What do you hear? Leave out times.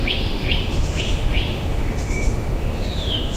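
Several songbirds singing and calling, one call after another and often overlapping, over a steady low background rush of outdoor ambience.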